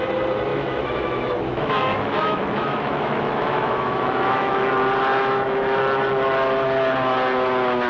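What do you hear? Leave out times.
Multi-engine propeller bomber droning in flight, a steady engine noise with stacked tones.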